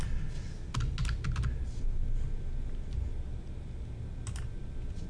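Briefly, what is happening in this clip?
Typing on a computer keyboard: short runs of keystrokes with pauses between them, over a low steady hum.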